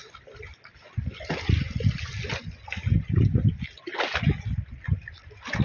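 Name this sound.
water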